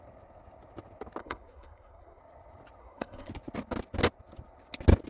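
Scattered clicks and knocks from the plastic case of an Acorn A3000 computer being handled and moved on a cardboard-covered bench. They come in a quick cluster past the middle, and the loudest single knock falls near the end.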